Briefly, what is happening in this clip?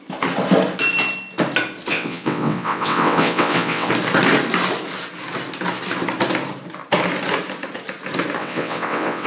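Cardboard packaging being handled and opened: irregular rustling and scraping of box flaps, with clicks and clinks of the chrome shower fittings against the box.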